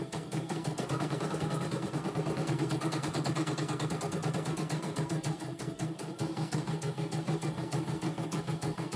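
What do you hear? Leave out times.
CNY E900 computerised embroidery machine stitching out a design, its needle mechanism running in a rapid, steady rhythm.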